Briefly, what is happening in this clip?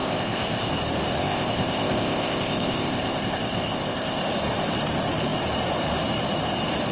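Antonov An-22 Antei's Kuznetsov NK-12 turboprop engines running on the ground, contra-rotating propellers turning: a steady, loud drone with several high whining tones over it.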